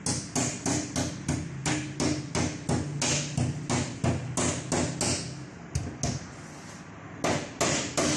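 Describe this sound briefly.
Small hammer tapping along the wooden frame strip of a door while a mirror glass pane is fitted.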